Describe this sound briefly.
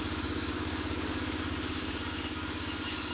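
Sawmill band saw running steadily as boards are fed across its table for resawing.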